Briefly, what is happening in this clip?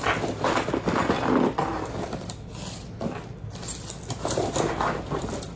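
Metal keychains and costume jewelry clinking and jangling together, with paper rustling, as they are pulled out of a paper piñata.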